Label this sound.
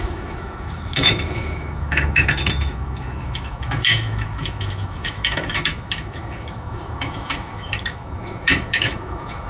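brake hold-down spring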